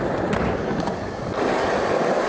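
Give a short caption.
Skateboard wheels rolling steadily on a smooth hard floor, broken by many sharp clacks of the board popping, landing and slapping down.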